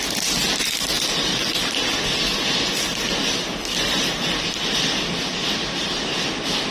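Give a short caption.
A dog eating fried noodles off a glass tabletop: small wet licking, smacking and chewing clicks, off and on, over a steady hiss.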